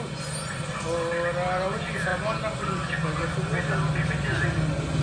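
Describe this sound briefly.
A small vehicle engine running with a low, steady rumble.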